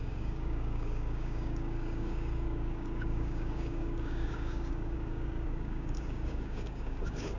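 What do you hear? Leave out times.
SYM Cruisym 250i scooter's single-cylinder engine running under way.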